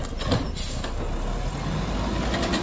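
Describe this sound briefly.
Automated side-loader garbage truck's diesel engine running as it moves between stops, with air brakes hissing several times.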